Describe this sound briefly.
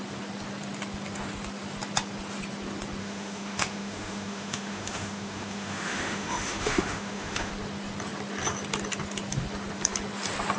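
Light clicks and rustles of plastic model-kit parts being handled, as the pieces of a snap-fit club weapon are pressed together and fitted to the figure.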